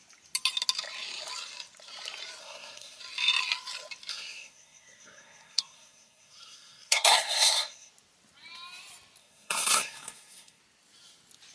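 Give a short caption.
A metal utensil stirring and scraping in a cooking pot, in irregular bursts, with clinks of pots and dishes.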